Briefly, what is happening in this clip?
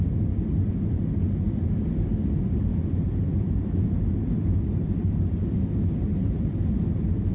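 Jet airliner cabin noise in the climb after takeoff: a steady low rumble of the engines and rushing air, heard from inside the passenger cabin.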